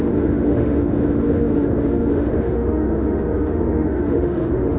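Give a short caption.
Heavy truck's diesel engine running at low speed in slow traffic, heard inside the cab as a steady low drone and hum.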